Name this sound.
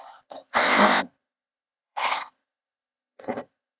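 cordless drill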